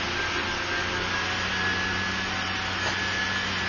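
Steady low background hum with a faint hiss, unchanging throughout: room tone.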